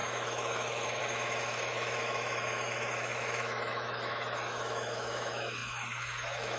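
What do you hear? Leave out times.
Benchtop metal lathe running with a steady motor hum while the tool turns down a piece of brass bar stock.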